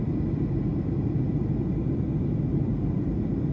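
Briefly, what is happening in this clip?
Steady cabin noise inside a Boeing 737-700 in descent: an even, low rumble of its CFM56-7B jet engines and the airflow over the fuselage, with a faint steady high whine.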